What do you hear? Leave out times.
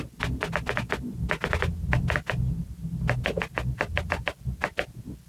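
Buttons of a Function 101 remote for Apple TV clicking, pressed again and again to step across an on-screen keyboard.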